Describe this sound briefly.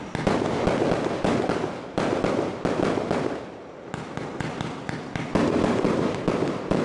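Single-ignition firework barrage cake firing volley after volley.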